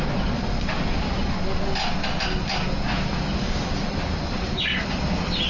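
Pet budgerigar giving short, high chirps: one right at the start and two that fall in pitch near the end, with a few sharp clicks in the middle.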